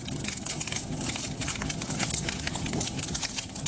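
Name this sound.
bonfire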